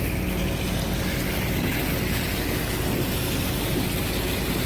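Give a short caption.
River water taxi under way, its engine running with a steady low hum, over water rushing past the hull and wind on the microphone.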